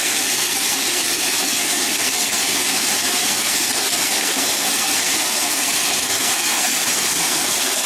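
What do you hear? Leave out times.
A small travertine waterfall: thin streams of spring water falling and splashing steadily down mossy travertine ledges.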